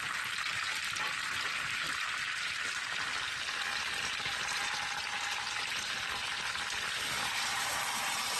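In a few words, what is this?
frying pan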